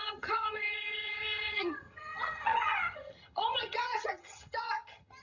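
A young child's voice: one long, steady held cry of almost two seconds, then a string of shorter cries that bend in pitch.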